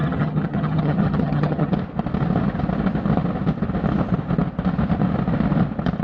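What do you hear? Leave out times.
The Descarga de Cangas pyrotechnic barrage, thousands of rockets and firecrackers going off at once, heard from a distance as one steady, dense crackle and rumble with no break.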